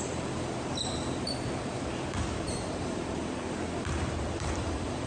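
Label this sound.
basketball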